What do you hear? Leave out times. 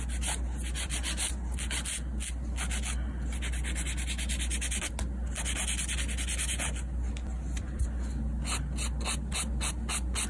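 A hand-held nail file rasping back and forth across the ends of clear plastic nail tips, shaping the extensions. The strokes come in quick runs with short pauses between them.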